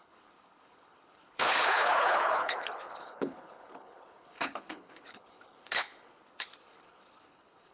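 A single shot from a 12-gauge break-action single-barrel shotgun firing a 9mm round through a Chiappa X-Caliber adapter insert, about one and a half seconds in, its report ringing out and fading over about two seconds. Then a series of short metallic clicks and clacks as the action is broken open, the spent case pulled out by hand and the gun reloaded and closed.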